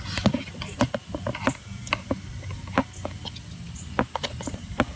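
Irregular sharp plastic clicks and light handling noise as hands work among car wiring, twisting open the base of a screw-together red plastic wire connector.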